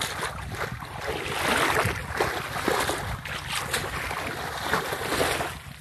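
Wind buffeting the microphone, mixed with water sloshing and splashing as a person wades through a shallow, muddy pool.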